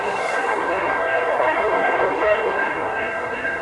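Locomotive air horn of an approaching freight train sounding a long, steady blast in the distance, fading near the end, over a steady high ringing.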